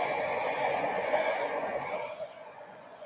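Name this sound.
blown air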